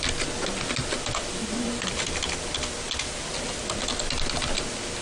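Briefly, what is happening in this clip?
Computer keyboard typing: keystrokes come in short irregular runs with pauses between them, as text is edited in a code editor.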